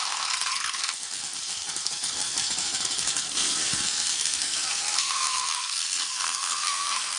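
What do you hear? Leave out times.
Steady mechanical running noise with a hiss, with no distinct strokes or rhythm.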